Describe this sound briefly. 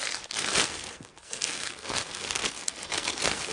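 Clear plastic bag crinkling and rustling in uneven swells as a lever-action rifle is pulled out of it.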